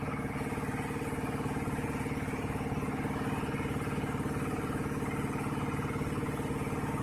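Small stationary engine running steadily at a constant speed, driving a coconut coir sieving drum through a gearbox.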